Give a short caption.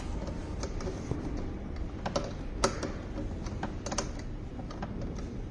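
Steel 12–14 mm double-ended spanner clicking and clinking against nuts and metal brackets as bolts on a scooter's front end are tightened by hand, in many irregular sharp clicks.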